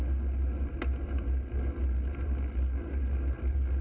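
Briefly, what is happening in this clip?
Wind buffeting the microphone of a camera on a moving bicycle: a loud, steady low rumble that flutters in level.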